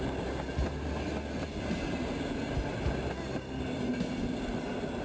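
Passenger coaches rolling past at a level crossing: steady rumble of wheels on the rails, with a few sharp clacks as the wheels cross rail joints.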